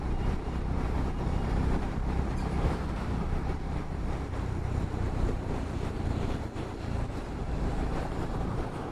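Honda H'ness CB350's air-cooled single-cylinder engine running at a steady highway cruise, heard from the moving motorcycle with wind and road noise over it.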